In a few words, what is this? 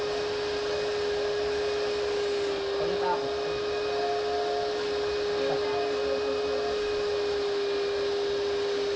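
vacuum cleaner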